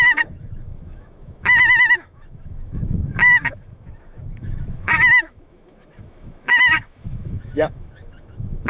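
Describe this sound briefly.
Pink-footed geese honking.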